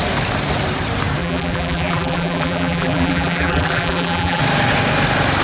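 Steady low rumble of road traffic, growing a little louder in the second half.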